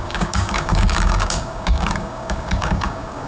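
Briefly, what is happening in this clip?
Typing on a computer keyboard: quick runs of key clicks in irregular bursts with short pauses, over a steady low hum.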